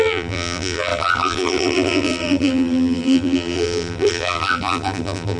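People laughing hard, with one long drawn-out laugh that slides down and back up in pitch, and a few short sharp sounds near the end.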